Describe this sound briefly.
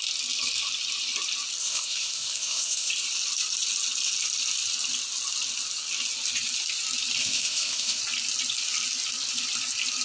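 Hot oil sizzling steadily in frying pans with breaded pieces and french fries frying.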